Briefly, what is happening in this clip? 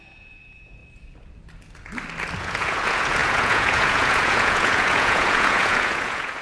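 The last chord of the orchestra and choir dies away.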